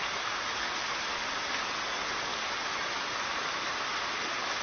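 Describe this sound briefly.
Heavy monsoon rain falling steadily.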